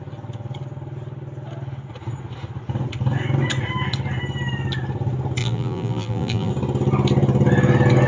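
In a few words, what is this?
engine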